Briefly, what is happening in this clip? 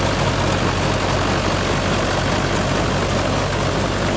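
Mahindra Arjun Novo 605 tractor's 50 hp diesel engine running steadily under load in low gear, driving a tractor-drawn straw reaper whose machinery adds a dense rushing clatter. The sound stays even, with no change in engine speed.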